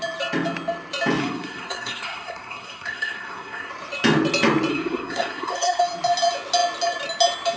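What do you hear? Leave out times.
Cowbells on cattle ringing and clanking steadily as the animals move, with several louder clanks along the way.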